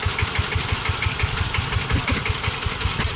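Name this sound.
engine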